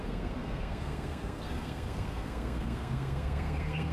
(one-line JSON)
{"title": "Downtown, Le Havre, France - Place de l'hötel de ville le havre", "date": "2014-03-02 18:00:00", "latitude": "49.49", "longitude": "0.11", "altitude": "9", "timezone": "Europe/Paris"}